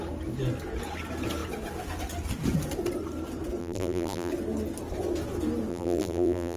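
Domestic pigeons cooing steadily, with faint splashing of water in a bucket as a pigeon is held and dipped in a medicated bath against lice and mites.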